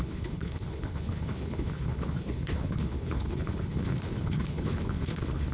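Wood fire crackling in a fireplace: irregular sharp pops and snaps over a low, steady rumble.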